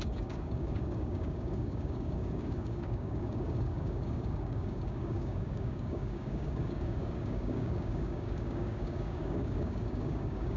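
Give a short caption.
A car driving along a dirt road: a steady low rumble of the engine and the tyres on the unpaved surface.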